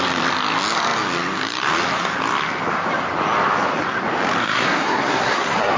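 Motocross bike engines on the track, the pitch rising and falling again and again as the riders open and close the throttle through the turns.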